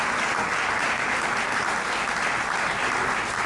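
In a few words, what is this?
applause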